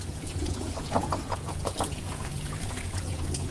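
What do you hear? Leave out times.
Temple water wheel turning, water pouring and trickling off its paddles in a steady, uneven splashing, with a low steady rumble underneath.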